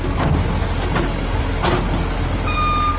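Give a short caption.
Side-loader garbage truck's engine running with a steady low hum, with sharp knocks and bangs as its lifting arm handles and empties wheelie bins.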